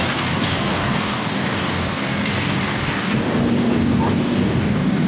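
Road traffic noise: a steady rush of passing motorbikes and cars, with an engine hum coming up in the second half.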